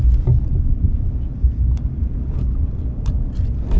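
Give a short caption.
Low rumble of wind and water on the microphone.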